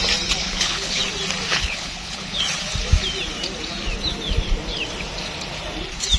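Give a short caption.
Small birds chirping in short, quick calls scattered throughout, over a low rumble of wind and handling noise with a few light knocks.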